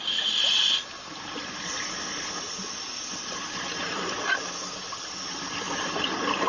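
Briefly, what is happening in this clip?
Underwater sound of a diver's breathing gas.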